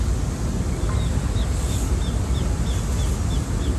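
A small bird calling a quick series of short, high, down-slurred notes, about three a second, starting about a second in, over a steady low background rumble.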